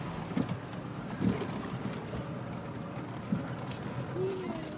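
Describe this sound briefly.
Off-road 4x4 driving slowly over a rough, rocky dirt track: a steady rumble broken by repeated knocks and jolts from the bumpy ground.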